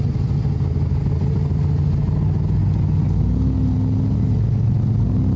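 Mid-engine C8 Corvette's V8 running at low revs as the car pulls out and drives slowly past close by, a steady low engine note with brief small rises in pitch.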